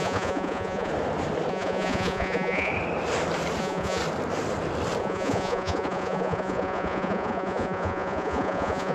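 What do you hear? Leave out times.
River water running steadily, with two spells of close rustling, knocks and clicks from a fishing pack, jacket and landing net being handled.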